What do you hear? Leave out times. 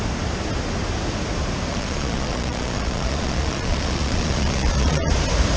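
Whitewater river rushing and cascading through a narrow rock gorge.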